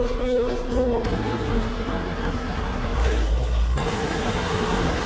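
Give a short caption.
MSRTC bus engine and road noise heard from inside the cab, a steady loud drone while driving.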